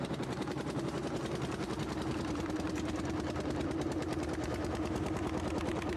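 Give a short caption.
Orsi Argo hot bulb tractor's single-cylinder two-stroke engine running hard under load while pulling a plough: a loud, steady run of rapid, even exhaust beats.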